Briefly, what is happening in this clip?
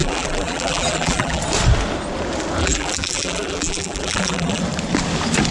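Ice axe picks striking ice and snow in irregular, sharp strokes while lead climbing, with metal climbing hardware jangling between the strikes.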